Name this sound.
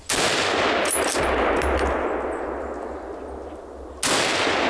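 rifle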